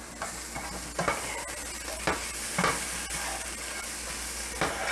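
Chopped poblano pepper, onion and garlic sizzling faintly in a skillet while being stirred, with a spatula scraping and knocking against the pan a handful of times.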